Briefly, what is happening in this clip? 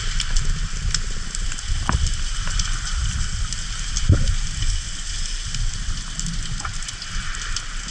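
Underwater ambience heard from a spearfisher's camera: a steady crackle of fine ticks over the low rush of wave surge.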